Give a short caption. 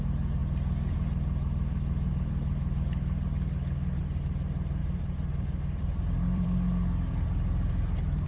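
A vehicle's engine idling steadily, heard from inside the cab, with a few faint ticks.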